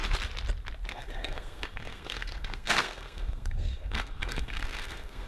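Clear plastic bag crinkling and rustling as it is pulled off a camera in handfuls, with a low rumble underneath.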